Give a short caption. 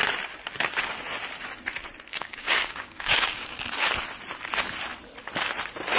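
Dry fallen leaves and twigs crunching and crackling underfoot, with branches rustling against the body, in irregular bursts of steps through forest undergrowth.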